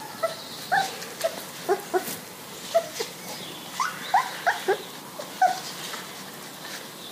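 Young puppies whimpering and squeaking: a string of about a dozen short cries, each sliding up or down in pitch, between about a half and five and a half seconds in.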